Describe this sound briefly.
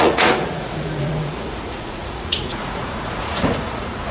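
A few scattered sharp clicks and knocks.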